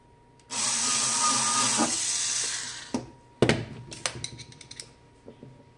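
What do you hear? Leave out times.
Cordless electric screwdriver running in short runs, backing out the casing screws of a diathermy unit: two brief runs.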